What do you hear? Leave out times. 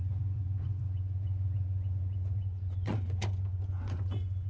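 Pickup truck engine idling with a steady low drone, under a series of clanks and knocks as scrap metal is handled and loaded into the truck bed.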